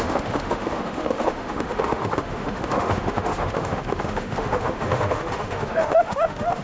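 Metal snow chains on a car tyre rattling and clinking as they are fitted and joined: a dense run of small irregular clicks and scrapes.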